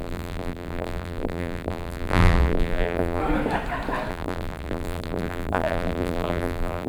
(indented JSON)
{
  "title": "Munich International Airport, 德國 - In the restaurant",
  "date": "2014-05-11 20:10:00",
  "description": "Walking in Airport Terminal, In the restaurant",
  "latitude": "48.35",
  "longitude": "11.79",
  "altitude": "445",
  "timezone": "Europe/Berlin"
}